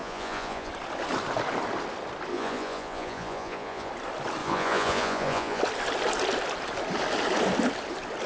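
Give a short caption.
Fast, shallow stream water rushing over shoals around a kayak, with repeated splashes of paddle strokes.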